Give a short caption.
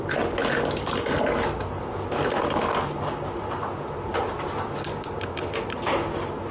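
Small plastic toy kitchen utensils being handled, knocked together and set down.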